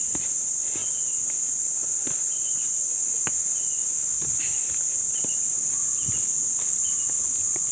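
A steady, high-pitched drone of insects, with a short chirp repeating every half second or so above it. Footsteps on a dirt trail scuff here and there.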